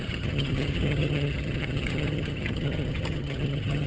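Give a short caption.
Downhill mountain bike riding over a rocky gravel trail, heard from a helmet camera: a steady rush of wind on the microphone mixed with tyre noise on loose stones and rattling from the bike.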